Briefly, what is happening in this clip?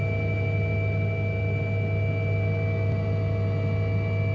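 Helicopter in steady cruise heard from inside the cabin: a loud, even drone of rotor and turbine with a constant high whine above it.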